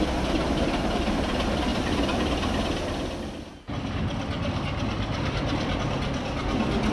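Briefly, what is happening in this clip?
British Rail Class 25 diesel locomotive D7541 idling, its Sulzer six-cylinder engine running with a steady low hum.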